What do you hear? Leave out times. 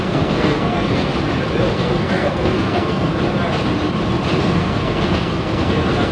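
Kawasaki R110A subway train running on elevated track, heard from inside at the front of the car: a steady rumble and clickety-clack of the wheels over the rail joints.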